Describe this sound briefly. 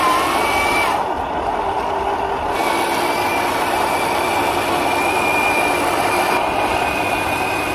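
Brushed electric motor and geared drivetrain of a 1/10-scale RC crawler whining under load as it churns through thick, sticky mud, the whine drifting slowly up and down in pitch with the throttle.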